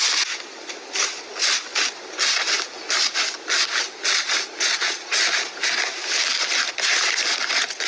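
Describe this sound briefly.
Hands stretching and folding slime, giving a dense run of wet crackles and pops.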